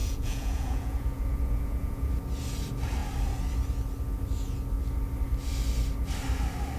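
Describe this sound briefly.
A man breathing hard with effort while doing push-ups.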